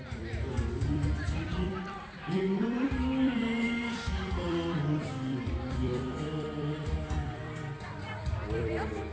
Beitou - Public activities singing performances